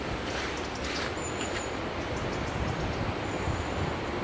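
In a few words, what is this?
outdoor ambience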